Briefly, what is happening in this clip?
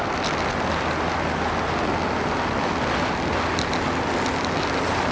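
Motorcycle engine running steadily under wind noise on the microphone.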